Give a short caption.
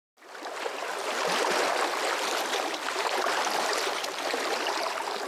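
Harbour water lapping and splashing around a small rowing boat as it moves across the water, with many small irregular splashes.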